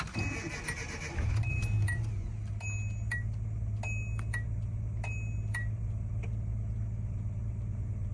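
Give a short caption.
Keys jangling at the ignition.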